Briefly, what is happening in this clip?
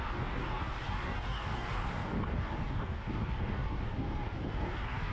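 Wind buffeting the microphone of a bike-mounted or rider-worn camera on a road bike at race speed: a steady rushing noise with a low rumble.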